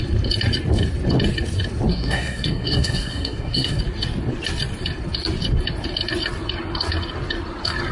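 Bicycle freewheel ticking as the bike coasts: a steady run of quick clicks from the rear hub's ratchet, over a low rumble.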